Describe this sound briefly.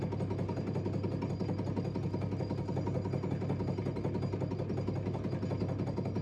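Hercus 9A lathe on automatic feed, facing a mild-steel anvil held in a four-jaw chuck: a steady, rapid, even clatter of the tool bit cutting, over the low hum of the running machine. The rhythm is typical of an interrupted cut on an off-centre, rectangular workpiece.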